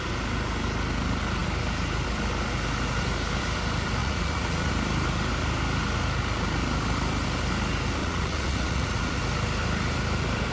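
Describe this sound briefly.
Helicopter running with rotors turning on the ground, a loud steady thrum and turbine whine.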